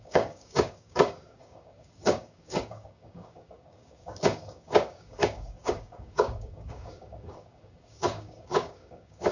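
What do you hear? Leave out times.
Kitchen knife finely chopping fresh parsley on a plastic cutting board.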